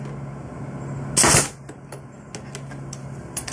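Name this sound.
nail gun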